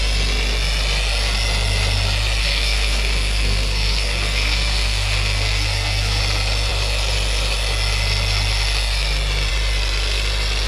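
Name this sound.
polisher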